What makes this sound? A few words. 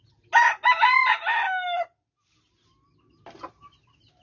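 rooster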